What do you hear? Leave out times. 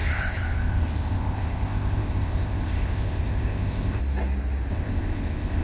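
A CSX diesel locomotive, the hopper train's rear distributed-power unit, passing under power.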